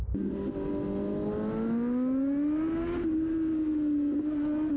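Kawasaki Z900 inline-four engine pulling hard in first gear, its pitch rising steadily to high revs, holding there, then starting to drop near the end.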